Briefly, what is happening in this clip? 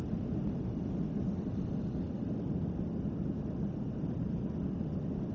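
Airbus A340's four CFM56 jet engines spooling up to takeoff power, heard inside the cabin.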